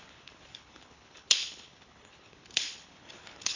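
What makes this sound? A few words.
impacts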